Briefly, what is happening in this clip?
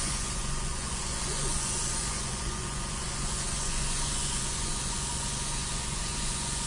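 Airbrush spraying paint: a steady hiss that swells and eases in long surges as the trigger is worked, over a steady hum.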